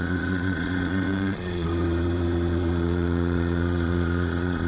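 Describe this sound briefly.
Sachs 506/4 two-stroke moped engine accelerating through the gears, its pitch climbing and dropping back at each of three upshifts.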